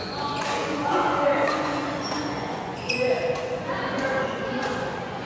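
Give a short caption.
Doubles badminton play in a large indoor hall: repeated sharp racket hits on the shuttlecock and players' footfalls on the court, with voices talking throughout.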